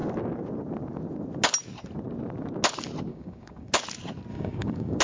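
Semi-automatic pistol fired four times at a steady deliberate pace, about one shot a second, two of the shots followed by a brief high ring.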